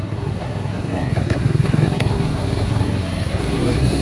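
Small vehicle engine running close by with a fast low putter, growing louder over the first two seconds and then holding steady.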